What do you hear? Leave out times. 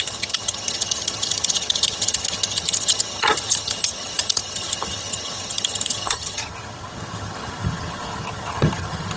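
Small metal T10 Torx wrench clicking and scraping in the screw heads of a plastic Makita 14.4V battery case as the case screws are turned out.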